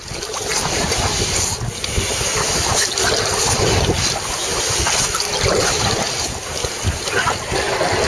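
Wind buffeting the microphone over water splashing and lapping around a sea kayak as it is paddled, with irregular splashes; louder from about half a second in.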